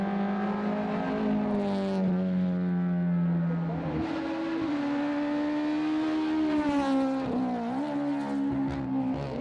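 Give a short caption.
Race car engines accelerating hard up a hill-climb course, one car after another, each revving up and shifting up through the gears. A few sharp cracks come from the exhaust on the way.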